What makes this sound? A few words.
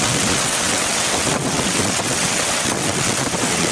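river rapids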